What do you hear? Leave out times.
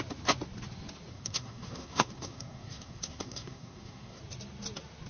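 Irregular clicks, ticks and light clatter of plastic connectors, cables and small metal parts being handled and unplugged while an LED TV's circuit boards are taken apart, over a faint steady low hum.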